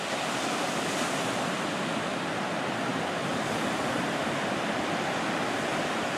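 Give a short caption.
Steady rushing noise of ocean surf mixed with wind on the microphone, stepping up and down in level abruptly several times.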